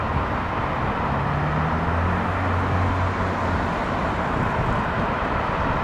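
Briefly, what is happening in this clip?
Steady rushing noise of a Boeing 737-700's CFM56 jet engines as the airliner lands.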